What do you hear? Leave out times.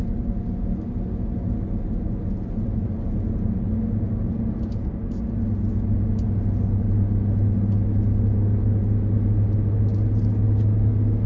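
Car driving at speed on a highway, heard from inside the cabin: steady engine and tyre drone with road rumble.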